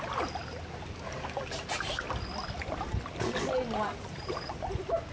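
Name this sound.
wading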